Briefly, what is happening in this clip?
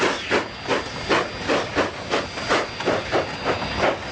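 Narrow-gauge K-36 2-8-2 steam locomotive No. 483 working hard as it pulls away with its train.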